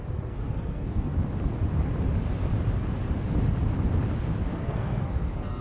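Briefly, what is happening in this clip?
Airflow buffeting the microphone of a paraglider pilot in flight, a steady gusty rush.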